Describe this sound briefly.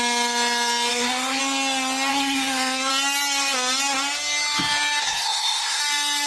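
Compact electric palm router whining at high speed, its pitch dipping and wavering as it cuts into wood.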